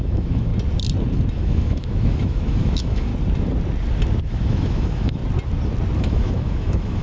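Wind buffeting the microphone of a camera riding along on a moving bicycle, a loud steady rumble heaviest in the low range. A few short sharp clicks sound through it at irregular moments.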